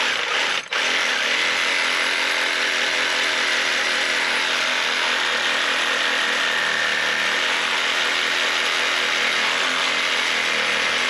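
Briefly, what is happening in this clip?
Cordless reciprocating saw cutting through a window bump-out.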